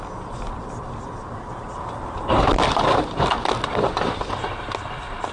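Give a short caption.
Car collision: steady driving rumble.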